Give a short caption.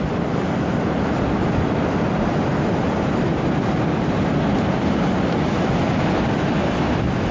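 Heavy surf breaking and rushing on a beach, mixed with strong wind buffeting the microphone in a continuous loud roar.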